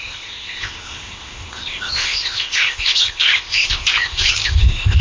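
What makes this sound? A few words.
bird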